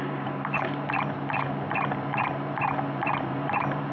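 Homemade magnet motor running: a spinning disc with neodymium magnets trips a reed switch that pulses the coil, giving short, evenly spaced clicks about twice a second over a low steady hum.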